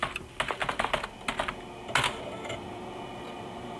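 Computer keyboard typing: a quick run of about a dozen key clicks over the first two seconds, ending with a louder keystroke just after two seconds, then a steady background hum.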